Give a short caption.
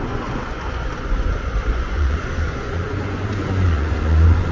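Town street traffic: a steady low rumble of road noise.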